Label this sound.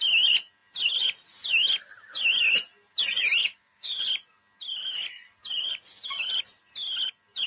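budgerigar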